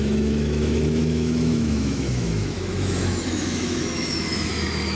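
London double-decker bus with a loud exhaust pulling away and driving past close by. Its deep engine note holds steady, then drops in pitch about two seconds in, and a thin high whine falls slowly in pitch as it goes by.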